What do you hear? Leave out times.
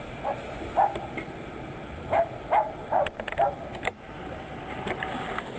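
A passenger train's coaches give a steady rumble and hiss beside the platform.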